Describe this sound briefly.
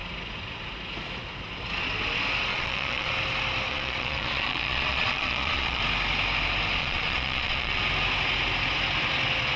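Mercedes-Benz Unimog U 5023's four-cylinder diesel running at low revs as the truck crawls over the crest of a steep ramp and down it. A steady low engine note with slowly wavering higher tones.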